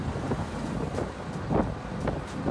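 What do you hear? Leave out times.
Auto-rickshaw ride heard from inside the open passenger cabin: the small engine running under road rumble, with wind buffeting the microphone.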